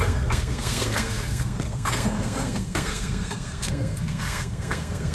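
Footsteps on dry leaf litter and dirt, irregular soft scuffs and clicks, with faint voices in the background.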